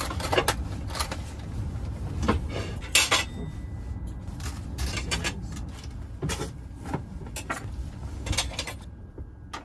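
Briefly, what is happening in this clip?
Plates, cutlery and a pot clinking and knocking against each other and a wooden table as a meal is set out and served. The clinks and knocks come one at a time throughout, over a low, steady rumble.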